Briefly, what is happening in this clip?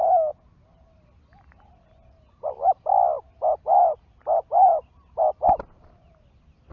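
Spotted doves cooing.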